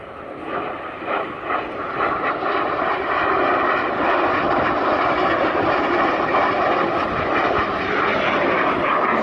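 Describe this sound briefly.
Twin jet engines of a Messerschmitt Me 262 replica flying past.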